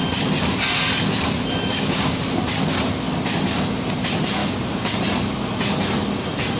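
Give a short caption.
Cold-cutting plastic bag-making machine running.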